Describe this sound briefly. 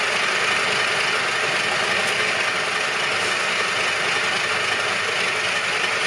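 Union BFT125/5 horizontal boring machine's spindle feed drive running as the spindle traverses back in, stepped up in speed. A steady mechanical running noise.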